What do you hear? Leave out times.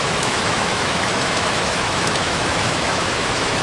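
Steady rain, an even hiss of falling rain with a few faint drop ticks.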